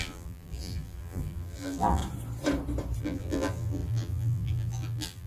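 Scattered light clicks and small knocks of a glow plug being unscrewed by hand from a Chinese diesel parking heater's aluminium combustion chamber, with a sharper knock a little over one and a half seconds in.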